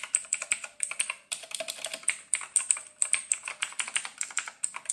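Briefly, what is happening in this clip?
Fast typing on a Redragon Ida one-handed mechanical keyboard with clicky Outemu Blue switches: dense runs of keystroke clicks separated by short pauses.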